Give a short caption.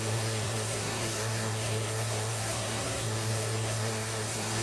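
Walinga Agri-Vac grain vacuum running at full capacity, a steady machine drone of its diesel engine and blower with several steady tones.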